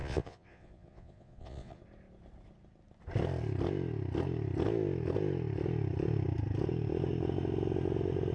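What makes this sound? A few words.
motorcycle engine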